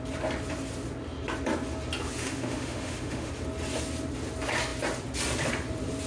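Small knocks and clinks of kitchen utensils and dishes being handled on a counter, with a sharper knock about one and a half seconds in and a few more about four and a half seconds in, over a faint steady hum.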